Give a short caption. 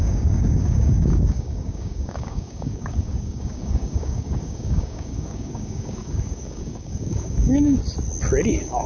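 Night insects, crickets or similar, singing in a steady high trill with a quicker pulsing chirp above it throughout.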